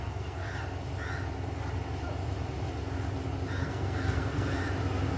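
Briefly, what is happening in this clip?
Sri Lanka Railways Class W3 diesel locomotive running as it approaches, a steady low rumble that grows louder throughout.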